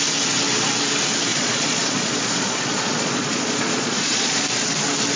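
Thin slices of raw meat sizzling loudly in hot fat in a steel frying pan on a gas burner, starting suddenly as the meat goes in and growing louder again about four seconds in.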